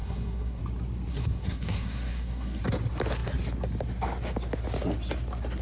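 Phone handling noise: irregular clicks and knocks as the phone is moved about, starting a second in and busiest near the middle, over a steady low hum.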